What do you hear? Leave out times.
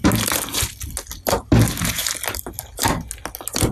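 A large lump of sticky, foamy slime being squished, stretched and folded by hand, giving clusters of sharp wet clicks and pops.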